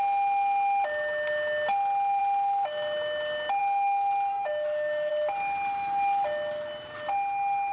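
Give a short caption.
Railway level-crossing warning alarm sounding with the barrier lowered.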